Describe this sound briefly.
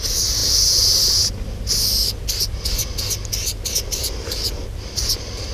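Aerosol can of copper chrome graffiti spray paint hissing in short bursts as it is sprayed onto a wall.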